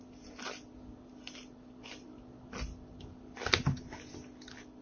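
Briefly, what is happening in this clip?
Someone chewing and crunching food close to the microphone, in irregular crunches and clicks, some clustered more loudly than others, over a steady low hum.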